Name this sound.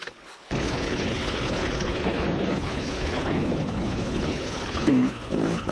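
motorcycle engine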